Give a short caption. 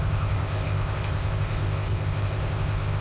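Tractor engine running at a steady speed while the tractor with its front loader is driven along, heard from the driver's seat as a loud, constant low hum.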